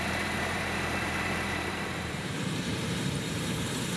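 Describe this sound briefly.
Fendt tractor's diesel engine running steadily under load while its front and side mowers cut a grass-seed crop.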